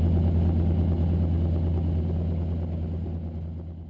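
Steady low engine drone that fades out over the last couple of seconds.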